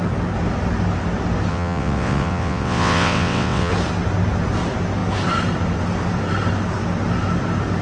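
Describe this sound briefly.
Hands working on an engine and transaxle hung from an engine crane, over a steady low hum.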